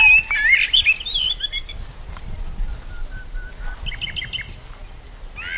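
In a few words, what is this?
bird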